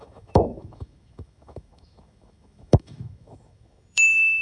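A football kicked on artificial turf: a couple of light touches and running footsteps, then one hard strike of the ball about three seconds in. About a second later comes a sudden high metallic ring that dies away slowly.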